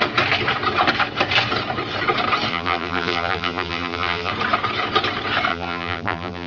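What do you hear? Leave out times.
Wire whisk beating thin batter in a plastic bowl: a rapid, uneven run of clicking and swishing as the wires hit the batter and the bowl's sides.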